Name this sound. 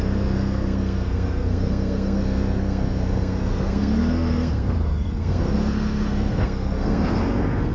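engine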